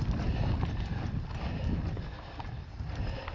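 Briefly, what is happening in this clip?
Mooto-X RSL mountain bike rattling and rumbling over a rough dirt trail on a descent, with wind on the microphone.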